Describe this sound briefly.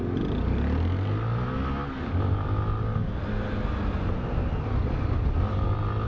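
Motorcycle engine pulling as the bike rides down the street.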